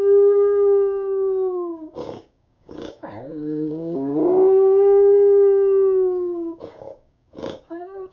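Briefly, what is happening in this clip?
A canine howling.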